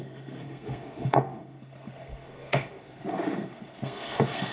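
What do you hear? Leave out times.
Wooden rolling pin rolling out paratha dough on a granite countertop: irregular sharp knocks as the pin comes down on the stone, with soft rubbing of dough and pin in between.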